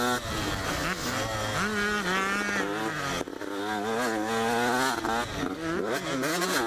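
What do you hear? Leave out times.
2004 KTM 125 SX two-stroke dirt bike engine at race pace, its pitch repeatedly climbing as it revs out and dropping as gears change or the throttle is rolled off, heard close up.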